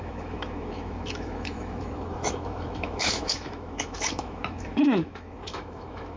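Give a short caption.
Close-miked mukbang eating sounds: wet lip smacks, sucking and chewing clicks as steamed tilapia is eaten by hand, coming irregularly over a steady low hum.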